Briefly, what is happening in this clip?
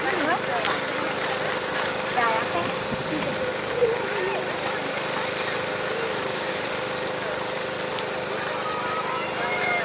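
Indistinct background voices of people talking, with no clear words, over a faint steady hum.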